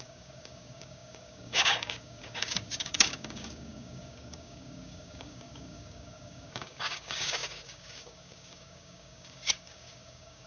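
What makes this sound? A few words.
paper card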